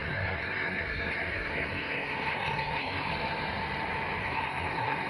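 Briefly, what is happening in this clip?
Model freight train rolling past: the steady clatter and rumble of small metal wheels on track.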